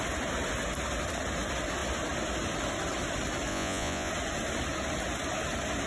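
Steady rain and water pouring over a weir, an even rushing hiss with a low rumble underneath.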